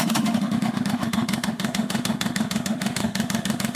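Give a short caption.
Honda VTX 1800's large V-twin idling with a rapid, even exhaust beat.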